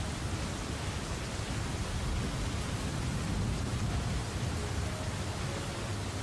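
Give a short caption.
Steady, even hiss of falling rain, with no breaks or distinct events.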